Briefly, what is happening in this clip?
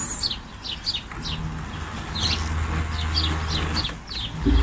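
Small birds chirping throughout, while the electric motor and gears of a radio-controlled Land Rover Defender model whir in spells as it crawls over rough garden ground. There are a few knocks and scrapes.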